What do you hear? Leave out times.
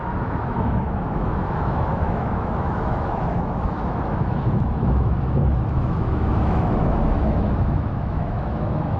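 Wind buffeting the microphone in uneven gusts over a steady wash of passing road traffic.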